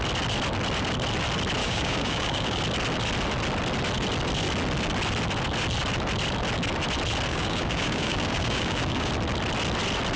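Loud, steady wind noise buffeting a bicycle-mounted camera's microphone while riding at speed, with a steady high hiss running through it.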